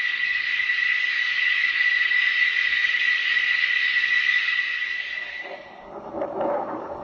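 Jet engine whine from an F-14 Tomcat's turbofans on the ground: a steady high whistle over a loud hiss. It fades out about five seconds in, giving way to a lower, rougher jet noise.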